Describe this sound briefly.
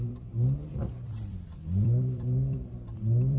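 Car engine accelerating.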